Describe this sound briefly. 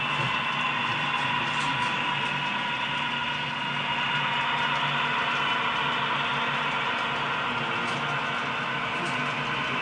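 HO-scale Proto 2000 CB&Q F7 locomotives' sound decoder playing a steady EMD diesel engine sound through the model's small speaker, mixed with the model freight cars rolling on the track.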